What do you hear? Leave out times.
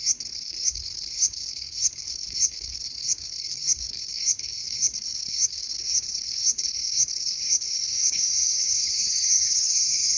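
A cicada calling.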